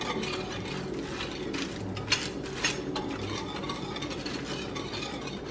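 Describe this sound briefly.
A wire whisk stirring a liquid of coconut milk and spices in a plastic-lined slow cooker crock.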